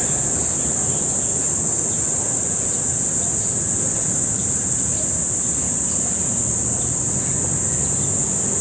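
Steady, high-pitched insect chorus that holds unbroken at one pitch, over a faint low rumble.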